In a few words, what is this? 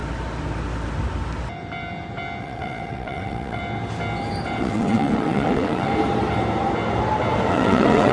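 train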